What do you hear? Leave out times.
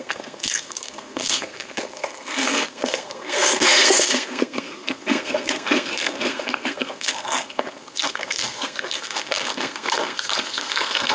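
Close-up crunching and chewing of flaky chocolate-coated puff pastry (palmier carré), mixed with the crinkle of a paper wrapper being handled and peeled.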